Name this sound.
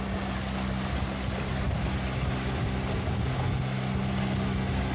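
boat engine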